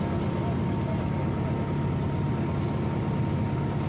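Farm tractor's engine running steadily at an unchanging pitch, heard up close from the driver's seat.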